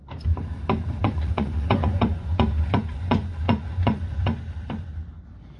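Lathe saddle (carriage) being traversed along the bed, with a run of sharp clicks about three times a second over a low hum. The clicks fade near the end.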